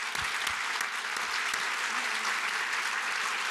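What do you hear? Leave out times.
Audience applauding.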